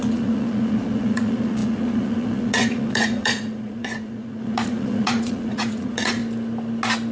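A metal fork clinking and scraping on a plate, a string of sharp clicks from about two and a half seconds in. A steady low hum runs underneath.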